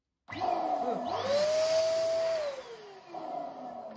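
Electric balloon pump running as it inflates a latex balloon on its nozzle. The motor starts about half a second in, its whine rises and holds, then cuts off after about two seconds and winds down with a falling whine.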